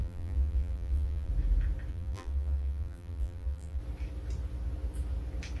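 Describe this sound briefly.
Pomeranian eating dry food from a bowl: scattered crunches and small clicks of kibble against the bowl, some in quick clusters, over a steady low hum and rumble.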